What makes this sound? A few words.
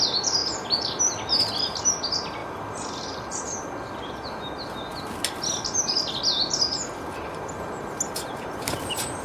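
songbird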